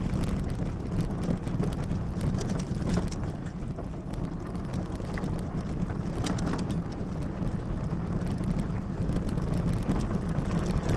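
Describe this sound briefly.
Wind rumbling on the microphone of a fat-tyre electric bike's action camera, with the bike's 26x4 tyres crackling and ticking over a rough gravel trail.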